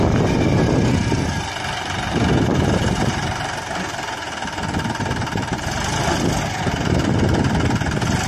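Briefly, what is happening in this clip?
John Deere 5204 tractor's three-cylinder diesel engine running, rising and falling in repeated swells as it is revved to work the hydraulic tipper that lifts the trailer and dumps its load of sand.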